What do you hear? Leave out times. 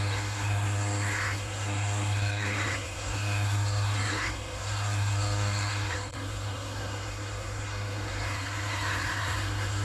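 Electric body-hair trimmer buzzing steadily as it is run through a beard in short repeated passes.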